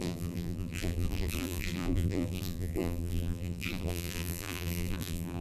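Chewing and mouth sounds of people eating spicy noodles, with scattered small clicks and soft smacks over a low steady hum.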